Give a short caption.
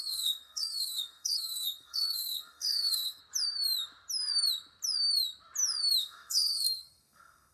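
A bird calling.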